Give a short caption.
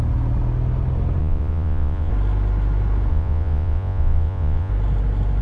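Four-cylinder fuel-injected Lycoming IO-360 engine of a 1975 Mooney M20F starting, heard from inside the cockpit.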